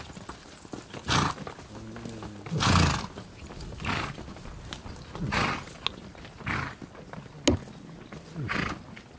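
Horses: a series of short, breathy snorting sounds roughly every second, with a single sharp click near the end.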